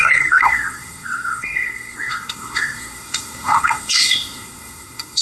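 White-rumped shama (murai batu) singing a string of short, varied whistled phrases, loudest at the start and again about four seconds in; the caged bird is answering a wild shama.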